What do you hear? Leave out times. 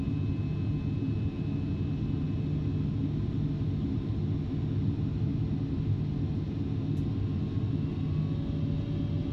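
Airliner cabin noise on approach: the Boeing 777-200ER's GE90 engines and the airflow heard from inside the cabin as a deep, steady noise, with faint thin tones above it.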